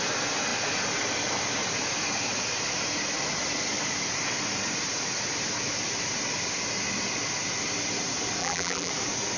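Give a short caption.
Steady machinery noise of a sand-washing and belt filter press dewatering plant running, an even, unbroken din with faint steady tones in it.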